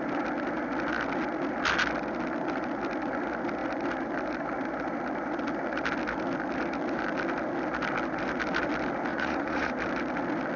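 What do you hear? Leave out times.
Steady wind and road rumble picked up by a camera mounted on a road bicycle riding in a group.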